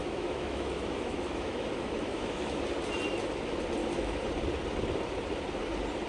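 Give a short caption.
A steady background noise, a hum with a low rumble beneath it, with no speech.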